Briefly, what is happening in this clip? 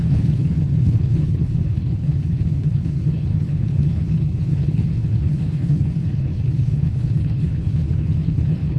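Airliner cabin during the takeoff roll and initial climb: a loud, steady, deep rumble of the jet engines at takeoff power and the run along the runway, heard from a window seat.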